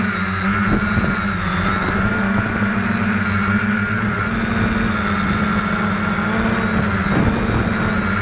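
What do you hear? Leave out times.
Electric motors and propellers of an SK450KK2 quadcopter, heard through the camera mounted on it.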